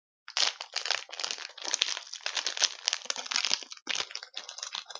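Chocolate wafer's wrapper crinkling as it is handled and opened by hand. It is a dense run of crackling that starts about half a second in and goes on almost to the end.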